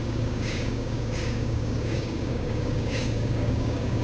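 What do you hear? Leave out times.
Volvo B7RLE city bus running, a steady low drone from its rear-mounted six-cylinder diesel.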